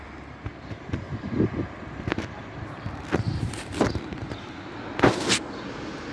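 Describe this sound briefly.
Steady city traffic noise from surrounding streets, broken by several sharp clicks and knocks.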